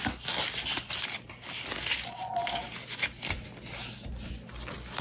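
Paper banknotes and cash envelopes rustling and crinkling as bills are handled and moved between envelopes, with scattered light clicks and taps.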